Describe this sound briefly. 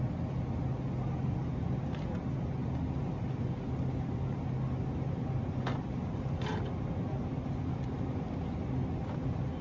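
A car driving, with steady engine and road noise and a low, even hum.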